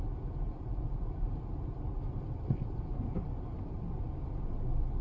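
Car running, heard from inside the cabin: a steady low rumble of engine and road noise.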